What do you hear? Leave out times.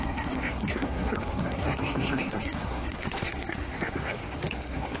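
Mallard ducks quacking among a crowd of waterbirds.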